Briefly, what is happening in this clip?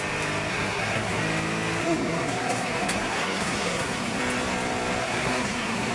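Porsche 997 GT3 Cup's flat-six engine heard from inside the cockpit, accelerating hard with its pitch climbing.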